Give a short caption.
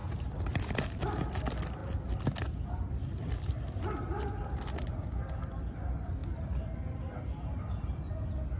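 Crinkling of a chocolate truffle's plastic wrapper as it is handled, unfolded and flattened.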